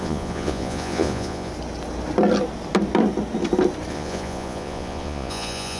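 Steady low rumble of a fishing boat underway, with wind and water. A short cluster of sharp knocks and clatter comes about halfway through.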